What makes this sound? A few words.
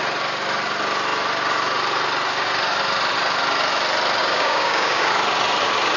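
engine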